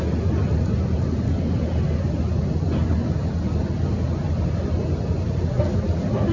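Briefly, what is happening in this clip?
A steady low rumble with faint voices.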